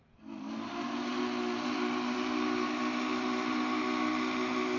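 Steam whistle of Spokane, Portland and Seattle steam locomotive No. 700, blown in one long, loud blast. It starts about half a second in and sounds as a steady chord of several tones over a rush of steam.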